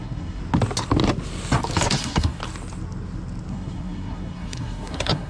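A steady low hum, with a cluster of sharp clicks and knocks from about a second in to halfway through and a few more near the end.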